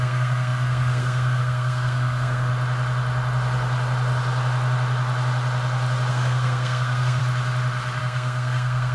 Jonavos g., Kaunas, Lithuania - LED signal board hum
A close proximity recording of LED signal board box near an industrial building courtyard entrance. A rhythmic hum sometimes breaks down into a glitchy weird sound and then comes back into an engine-like groove. Traffic passing by can be heard as well. Recorded with ZOOM H5.